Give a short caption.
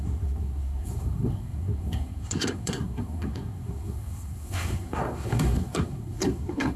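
Door lock mechanism and linkage rods inside a pickup door, clicking as they are worked by hand. A few scattered clicks come first.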